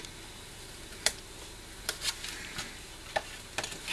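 Small scissors and card stock being handled: a few light, sharp clicks and ticks, the sharpest a little over a second in, over faint room noise.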